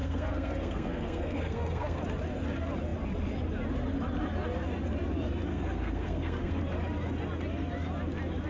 summer weekend evening, loads of people gather at one of the barbeque areas on former Tempelhof airport.
(SD702, Audio Technica BP4025)
Berlin, Germany, July 2013